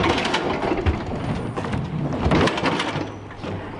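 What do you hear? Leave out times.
Heavy walk-behind aerator (Stinger Dual 2450) being rolled out of an enclosed trailer and down its ramp, its wheels and frame clattering and knocking.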